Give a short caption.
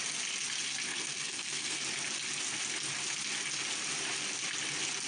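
Heavy rain falling on a paved street: a steady, even hiss that holds unchanged throughout.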